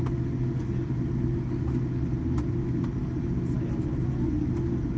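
Cabin noise of a Boeing 787-9 airliner taxiing: a steady low rumble of the engines and rolling gear, with a few faint clicks.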